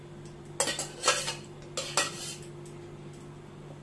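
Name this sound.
kitchenware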